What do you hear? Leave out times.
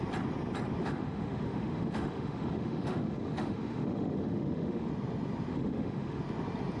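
A 70-ton rotator wrecker's diesel engine runs steadily, driving the boom hydraulics while the forklift hangs from the boom.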